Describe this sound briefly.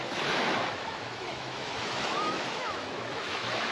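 Sea waves breaking and washing up on a beach.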